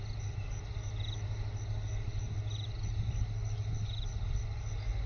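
Insects chirping in vegetation: a steady run of short high chirps, three or four a second, with a short buzzing trill repeating about every second and a half. A low steady rumble lies underneath.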